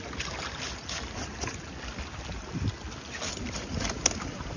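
Low wind rumble on the microphone, with a few faint short ticks and scrapes, clearest in the second half, from a long fillet knife cutting a giant grouper fillet close to the bone.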